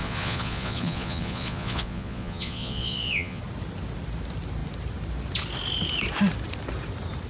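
Steady high-pitched insect drone. A short call, a held note that then falls, comes twice, about two and a half and about five and a half seconds in, over a few light clicks and rustles.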